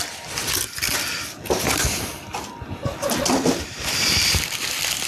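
Packaging being handled: a cardboard box rummaged through, with bubble wrap and a plastic bag crinkling and rustling in irregular clicks and crackles.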